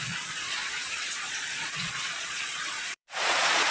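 Steady hissing background noise. It drops out completely for a moment about three seconds in, then comes back louder.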